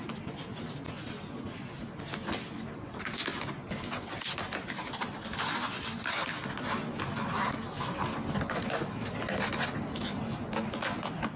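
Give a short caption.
Scattered clicks, taps and rustles of small items being handled and packed into a leather handbag, including plastic cards.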